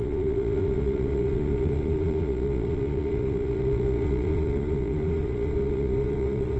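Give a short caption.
Motorcycle engine accelerating at speed.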